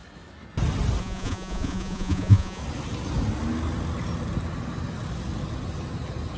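Road traffic at a busy city intersection: a steady rumble of passing cars and buses that starts abruptly about half a second in, with one short sharp knock about two and a half seconds in.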